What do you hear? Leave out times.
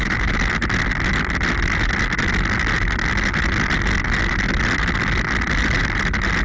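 Steady, loud wind and riding rumble picked up by an action camera on a mountain bike rolling along a rough, muddy dirt track, with a strong constant hiss.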